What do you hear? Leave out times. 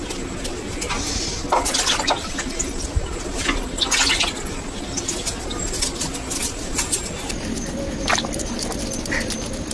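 Hands scraping scales off whole hilsa fish in a basin of water: faint scattered scrapes, clicks and small splashes.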